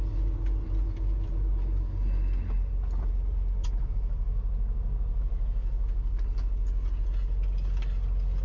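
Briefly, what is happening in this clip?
Semi-truck's diesel engine running, heard from inside the cab as a steady low rumble.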